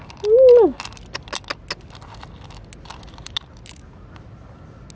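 A short exclaimed "wow" near the start, then a run of small sharp clicks that thin out: pearls clicking against one another and the shell as fingers pick them out of an opened freshwater pearl mussel and gather them in the palm.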